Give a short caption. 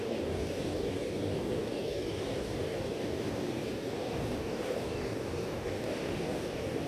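Steady rush of water pouring over a low dam spillway, an even, unbroken noise.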